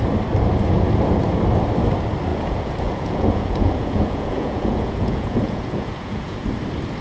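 Rolling thunder: a low rumble that swells suddenly about a third of half a second in, then slowly dies away, over the steady hiss of rain.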